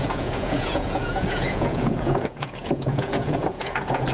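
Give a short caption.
A 4x4 driving slowly through dense brush, heard from inside the cab. The engine runs low under a continual scraping and brushing of branches and bushes along the bodywork, with many sharp knocks and rattles as the vehicle bumps along the rutted track.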